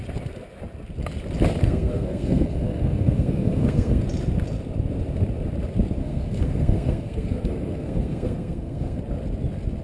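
Wind buffeting a helmet-mounted camera's microphone over the rumble of a mountain bike descending a dirt forest trail at speed. A knock about one and a half seconds in, after which the rumble grows louder.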